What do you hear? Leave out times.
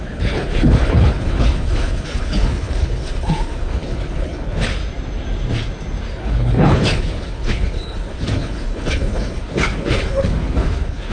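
Railway wheels knocking over rail joints under a steady low rumble.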